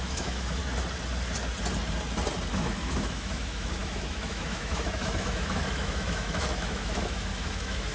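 Truck engine running steadily under way, a low rumble heard from inside the cab, with road noise.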